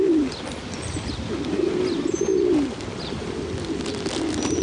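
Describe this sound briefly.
Feral pigeons cooing.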